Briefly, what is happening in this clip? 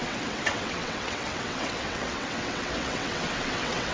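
Heavy rain falling steadily, a constant hiss, with a few sharper drops striking now and then.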